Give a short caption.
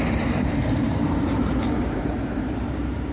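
A motor vehicle passing along the road.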